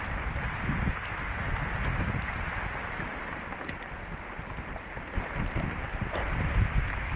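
Steady rushing noise, with irregular low rumbling gusts typical of wind buffeting the microphone and a few faint clicks.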